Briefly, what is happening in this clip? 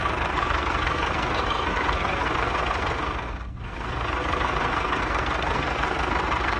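Plastic parts of a toy tractor and trolley clicking as they are hooked together.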